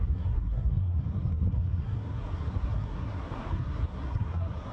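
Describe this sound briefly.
Road and wind noise of a car driving, heard from inside the cabin: a steady low rumble with a rushing hiss over it.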